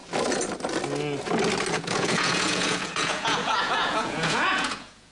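Crockery and metal clinking on a serving tray as a cover is lifted off it and the things under it are handled, with a few sharp clinks under voices.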